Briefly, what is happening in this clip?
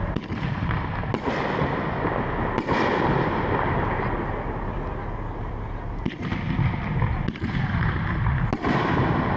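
Aerial firework shells bursting overhead.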